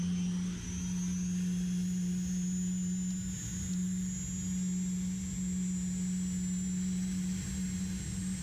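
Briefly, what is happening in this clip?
Boeing gas turbine spooling up after light-off.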